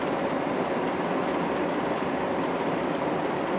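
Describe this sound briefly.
18-inch Vornado window fan running on high: a steady rush of air over a motor hum.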